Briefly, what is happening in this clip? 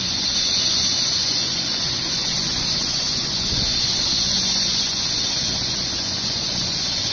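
Bell 427 helicopter's twin turboshaft engines running on the pad: a steady high turbine whine with a low hum beneath.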